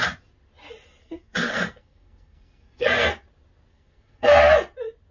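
Four short, loud vocal bursts from a person, about one and a half seconds apart, the last the loudest, sounding like sneezes or coughs let out at close range.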